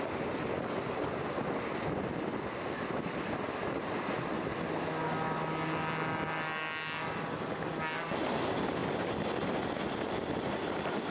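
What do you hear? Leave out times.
Passenger train running along the track, its rolling and wind noise heard from a car window.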